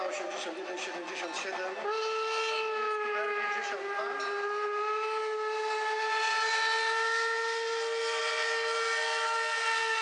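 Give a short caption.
Several steam locomotive whistles sounding together in long, overlapping blasts.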